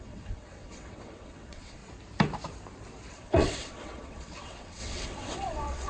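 Large wooden bowl and metal basin of strawberries set down on a wooden table: three sharp knocks, the loudest about halfway through as the wooden bowl goes down, the last near the end as the metal basin is set into it.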